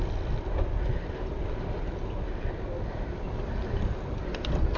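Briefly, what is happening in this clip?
Wind buffeting the microphone of a camera on a moving bicycle.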